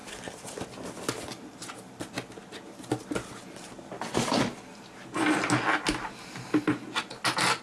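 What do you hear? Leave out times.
Clicks, taps and knocks of hands handling a shotgun microphone, its coiled cable and plastic mount clips on a desktop.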